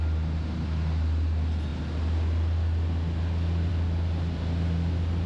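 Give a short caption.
A sport-fishing boat's engines running steadily while trolling, a deep, even drone, with the rush of the wake and wind behind it.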